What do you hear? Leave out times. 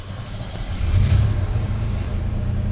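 Chevrolet S-10 pickup started with the key: a sharp click.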